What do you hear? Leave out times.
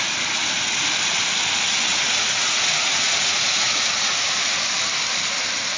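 Crushed-stone railway ballast pouring from the bottom discharge chutes of a slowly moving hopper wagon onto the track: a steady, even rush of falling stones.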